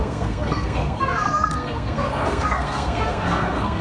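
Indistinct chatter of diners in a busy food court, with a child's high voice rising and falling about one and a half seconds in; no clear words.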